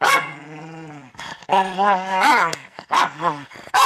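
Small dogs barking and growling in rough play: a sharp bark drawn out into a long growl, a growl that rises and falls around two seconds in, then three quick barks near the end.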